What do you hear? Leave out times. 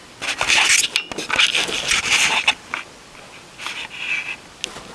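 Cat fur brushing and scraping over the microphone in short scratchy bursts as a domestic cat rubs its face against the camera.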